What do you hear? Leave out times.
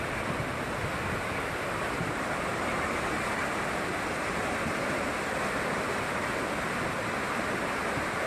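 A river in flood, fast muddy floodwater rushing past in a steady, loud wash of water noise.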